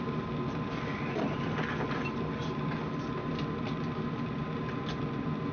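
Steady low room hum with a faint continuous high tone, broken by one short knock about one and a half seconds in and a few faint clicks.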